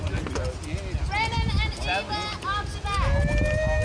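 People's voices talking and calling out, some high-pitched, with one long held call starting about three seconds in. Under the voices there are a few light knocks and a steady low rumble.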